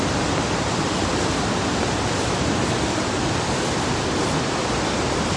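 Steady, even rush of flowing water from a stream or river below a footbridge.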